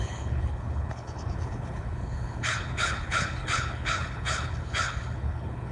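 A bird calls seven harsh, crow-like notes in a quick, even series, about three a second, starting near the middle. A steady low rumble runs underneath.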